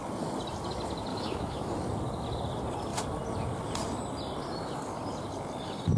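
Breeze on the microphone as a steady low rumble, with a few faint clicks and a short dull low thump near the end.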